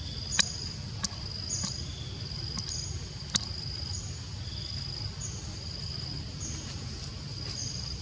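An insect calls over and over, about once a second: each call is a brief higher note followed by a steady high buzz held for about half a second. A low rumble runs underneath, and a few sharp clicks stand out.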